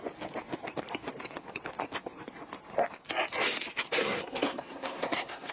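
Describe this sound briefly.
Close-miked chewing of a soft strawberry-and-cream dessert.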